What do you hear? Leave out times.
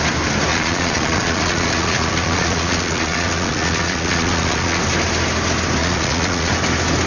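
Tractor-powered wheat thresher running steadily: a constant engine drone under the noise of the threshing drum.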